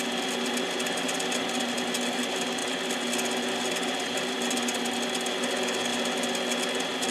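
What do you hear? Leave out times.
Harbor Freight 7x10 mini lathe running steadily with its spindle turning a piston, giving a steady whine of several held tones over a hiss.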